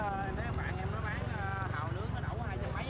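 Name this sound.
street traffic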